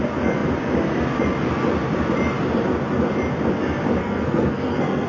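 Steady, loud mechanical rumble of machinery running without a break, with a faint high tone coming and going.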